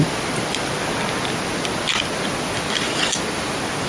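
Small sharp clicks of a Swiss Army knife's tweezers being pulled from their slot in the handle: one clear click about two seconds in and a fainter one about a second later.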